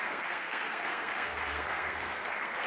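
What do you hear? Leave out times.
Audience applauding steadily, a dense even clapping that holds at much the same level throughout.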